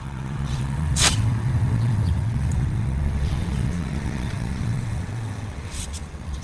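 Low engine rumble of a motor vehicle, swelling in at the start and holding steady, with one brief high sound about a second in.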